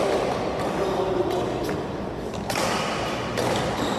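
Badminton rackets striking a shuttlecock: a few short, sharp hits, the loudest nearly three seconds in, in a large echoing hall. Players' voices sound in the background early on.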